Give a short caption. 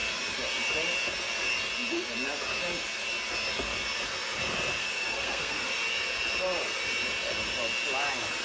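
Electric hand mixer running steadily, its beaters whirring through batter in a plastic tub, with a steady high motor whine.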